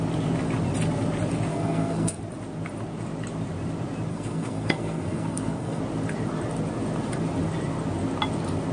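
Eating sounds picked up by a phone's built-in microphone, because the external mic was left unplugged: a steady low hum with a few sharp clicks and taps of wooden chopsticks and a wooden spoon against a ceramic bowl. The hum drops a little about two seconds in.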